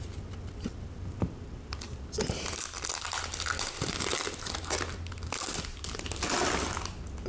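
Foil wrapper of a trading-card pack crinkling and tearing as it is opened, in a run of sharp crackly bursts that start about two seconds in and die away near the end. Before that, only faint ticks of cards being handled.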